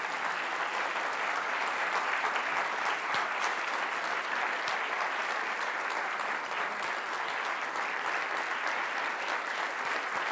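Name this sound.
audience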